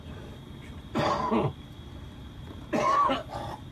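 A man coughing twice, the two coughs about two seconds apart, the second one longer.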